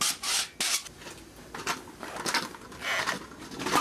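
Skateboard on a concrete floor: a series of short scraping, rolling noises from the wheels and deck, with a sharp clack near the end.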